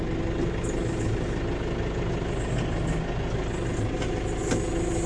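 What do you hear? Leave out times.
Case Farmall 75 C tractor's diesel engine running steadily, heard from inside the cab.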